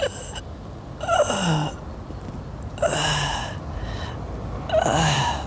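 A man retching and heaving over a bowl, deliberately making himself vomit: a short heave, then three louder gasping retches about two seconds apart, each with a voice that slides down in pitch.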